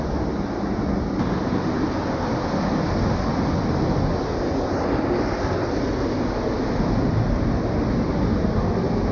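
Steady rushing noise of flowing water in a cave stream, even and unbroken.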